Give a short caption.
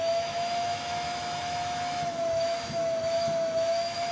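Vacuum cleaner running steadily with a constant high-pitched whine, its hose nozzle held against a basset hound's coat.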